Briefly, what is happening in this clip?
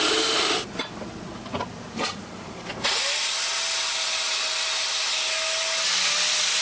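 Belt grinder running with a steel plate held against its abrasive belt: a loud grinding noise over a steady motor tone, in three stretches with short pauses between.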